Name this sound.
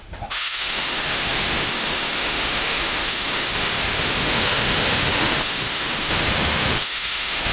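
drill, angle grinder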